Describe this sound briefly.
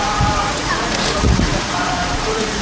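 Shallow water rushing along a concrete river channel and spilling over a low step, a steady splashing hiss.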